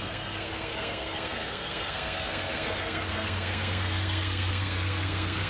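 Motor vehicle engine running close by, a steady low hum that grows louder about halfway through, over an even hiss of street noise.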